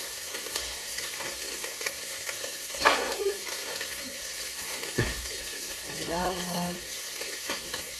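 Ground beef sizzling steadily in a pot on low heat, the fat already drained off. About two and a half seconds in there is a sharp clink, and a dull knock comes a couple of seconds later.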